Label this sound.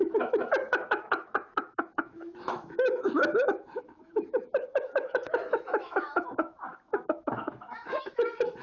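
laughter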